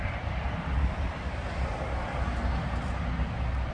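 Steady low rumble with a light hiss of outdoor background noise.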